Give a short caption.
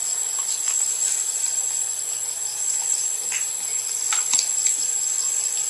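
Steady high-pitched drone of insects, with a few faint sharp clicks scattered through it.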